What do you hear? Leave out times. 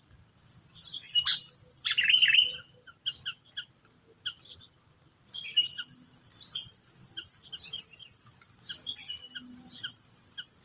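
Sooty-headed bulbul chirping: a steady string of short calls.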